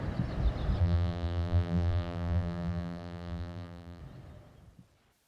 Kirkby Stephen, UK - Jet
Overhead jet crossing Smardale Fell on a sunny afternoon. Part of a set of sounds recorded and mixed by Dan Fox into a sound mosaic of the Westmorland Dales.
England, United Kingdom